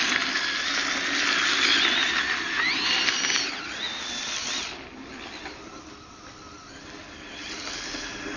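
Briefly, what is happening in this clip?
Electric motor and gearbox of a Tamiya DF-03Ra 4WD radio-controlled rally car whining, the pitch rising and falling repeatedly as the car accelerates, slides and slows on snow.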